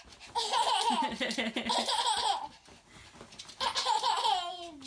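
A toddler girl laughing hard in two high-pitched bouts, the second starting a little under four seconds in.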